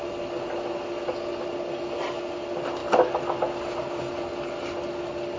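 A steady electrical hum, with a short run of knocks about three seconds in: footsteps in slide sandals stepping down off a wooden deck.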